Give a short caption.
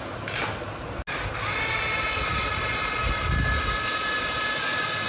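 Small electric gear motors of a toy radio-controlled excavator whining as it moves on its tracks and works its arm.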